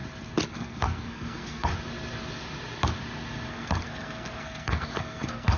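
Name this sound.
basketball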